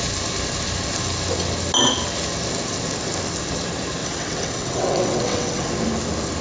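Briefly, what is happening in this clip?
Green peas and freshly added green chutney paste sizzling steadily in oil in a pot.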